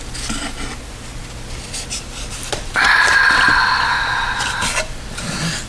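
Cardboard camera packaging being handled and opened, with light rubs and taps. About two and a half seconds in comes a drawn-out squeaky scrape, lasting about two seconds, as packaging parts slide against each other.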